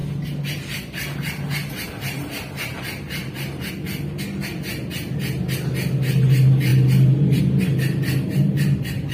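Quick, even scraping strokes by hand at a kitchen sink, about three a second, over a low steady hum.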